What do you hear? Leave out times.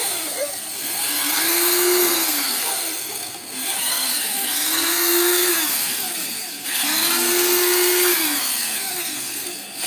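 Small electric power tool run in repeated short spurts, its motor rising in pitch and falling away again each time, about eight or nine runs with short pauses between them.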